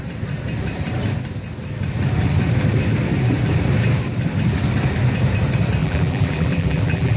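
Freight train of container wagons rolling past a level crossing: a steady low rumble of wheels on the rails with fast, regular ticking. Motorcycle engines idle close by.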